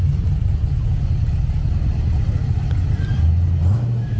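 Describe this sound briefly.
Classic American muscle cars driving slowly past one after another, their engines and exhausts making a loud, continuous deep rumble that shifts as each car goes by.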